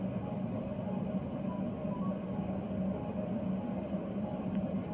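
Steady rumble of a moving vehicle heard from inside, with a constant low hum and a brief hiss near the end.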